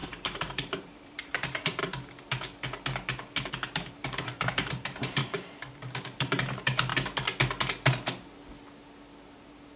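Typing on a computer keyboard: quick, uneven runs of key clicks for about eight seconds, then the typing stops. A few faint clicks come near the end.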